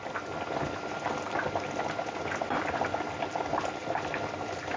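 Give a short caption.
Soup simmering on a stovetop: a steady bubbling with many small pops.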